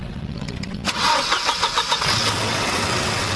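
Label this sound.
car engine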